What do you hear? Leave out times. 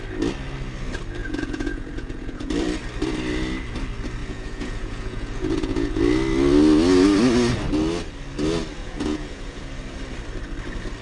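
Engine of a 1986 Husqvarna 400 motocross bike, heard from a camera mounted on the bike. The rider works the throttle hard, so the engine revs climb and fall back again and again.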